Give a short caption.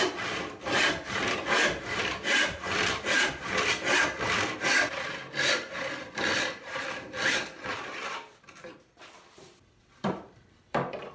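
Hand rip saw ripping a walnut board clamped upright in a bench vise.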